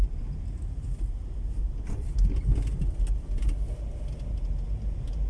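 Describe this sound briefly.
Low, steady rumble of a car's engine and tyres on a wet road, heard from inside the cabin, with scattered faint clicks and rattles.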